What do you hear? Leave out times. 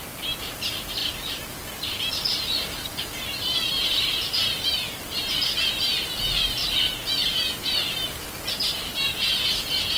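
Zebra finches in an aviary flock calling and singing: dense, high, rapid chirps in bouts, with a few short gaps.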